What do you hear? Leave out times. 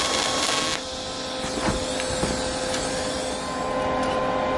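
TIG welding arc on steel, joining threaded nuts together: a steady hiss with a faint whine.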